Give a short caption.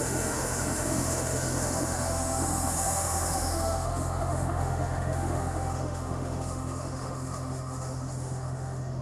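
New Holland tractor's diesel engine running steadily while it drives along the row pulling a Weed Badger rotary tiller through the soil.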